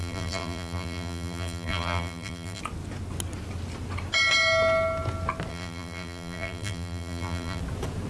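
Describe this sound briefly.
Close-miked chewing and biting of chili-coated fried chicken, with small wet mouth clicks throughout.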